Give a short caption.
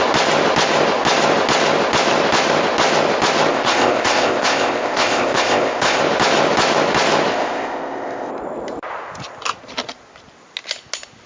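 Clicks of an AR-15-style rifle and its magazines being handled.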